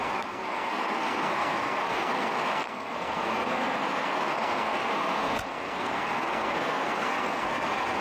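Torrential rain pouring down in a steady, loud hiss, with a few short clicks.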